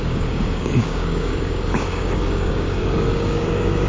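Yamaha Aerox scooter's single-cylinder engine running steadily while riding, with road noise.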